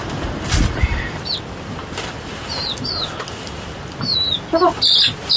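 Chicks peeping in short, high chirps again and again, with a louder chicken call about four and a half seconds in.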